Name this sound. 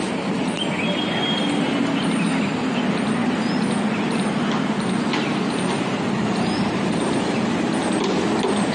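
ambient noise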